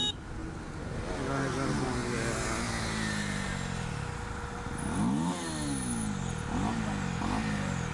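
Motorcycle engine heard from the rider's seat, its revs falling steadily as the bike slows, then three short throttle blips near the end, over wind noise.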